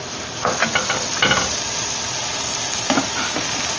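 Camel meat, chopped tomatoes and onion sizzling in a hot pot while a wooden spoon stirs them, with a few sharp knocks of the spoon against the pot.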